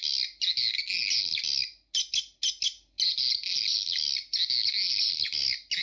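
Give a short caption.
Recorded swiftlet calls played through Audax AX-61 tweeters.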